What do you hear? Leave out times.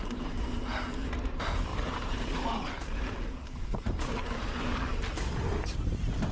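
Mountain bike descending a dirt and gravel trail at speed: tyre noise on loose ground and the bike rattling over bumps, with wind buffeting the action-camera microphone.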